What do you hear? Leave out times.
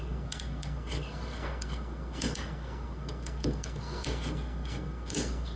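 Craft knife scoring through old wood veneer on a table top: faint scraping strokes broken by irregular sharp little clicks.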